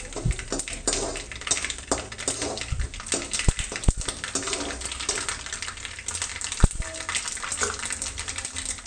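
Whole spices and curry leaves sizzling and crackling in hot oil in an aluminium kadhai as a tadka is tempered. A perforated metal spoon stirs them, clicking sharply against the pan a few times around the middle.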